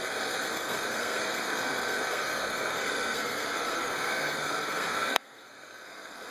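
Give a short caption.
Steady rushing hiss from the goldfish holding pond's water and aeration.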